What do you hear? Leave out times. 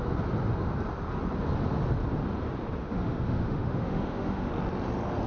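Wind rushing over the microphone with motorcycle engine and road noise while riding at speed.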